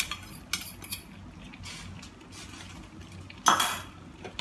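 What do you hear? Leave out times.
Metal spoon scraping and tapping quickly against a stainless steel bowl as spice paste is knocked out of it into a soup pot.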